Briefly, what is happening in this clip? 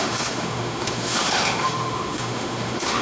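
A few light clicks and rattles from a steel tape measure and tools being handled while a measurement is taken, over a steady faint shop hum.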